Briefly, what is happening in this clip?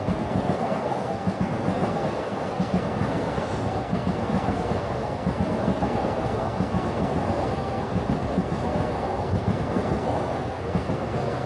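A train running, with wheels clattering rhythmically over the rail joints under a steady rumble.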